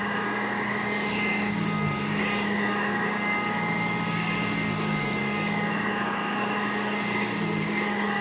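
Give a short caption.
Sanitaire SC887 commercial upright vacuum cleaner running steadily on carpet with a motor whine.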